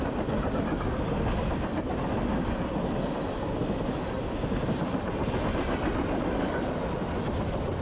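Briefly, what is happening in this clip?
Freight train cars rolling past at speed close by: a steady, loud rush of steel wheels on rail.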